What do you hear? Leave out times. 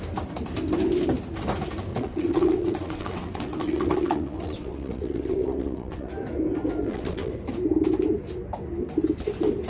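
Domestic pigeons cooing in a loft, several birds overlapping in a near-continuous run of low, repeated coos.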